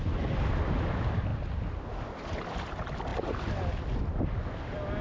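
Wind rumbling on the microphone over the wash of water.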